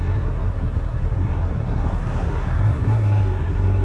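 Motorcycle engine running at low road speed, heard from the rider's seat: a steady low drone as the bike slows to a crawl.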